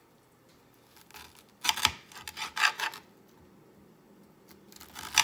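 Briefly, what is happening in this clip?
Chef's knife cutting through a peeled pineapple and knocking on the cutting board, in about six short runs of crisp cuts with quiet pauses between them.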